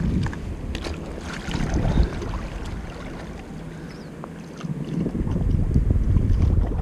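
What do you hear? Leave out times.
Wind rumbling on the microphone, with water sloshing and splashing as a hooked Indo-Pacific tarpon is played in shallow water and scooped into a landing net.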